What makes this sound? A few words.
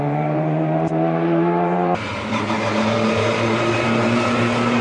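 car engine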